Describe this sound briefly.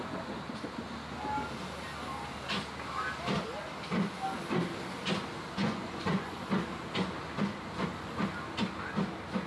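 GWR 4575-class Small Prairie 2-6-2 tank steam locomotive moving slowly.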